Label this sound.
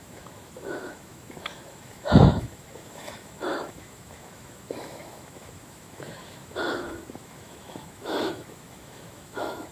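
breathing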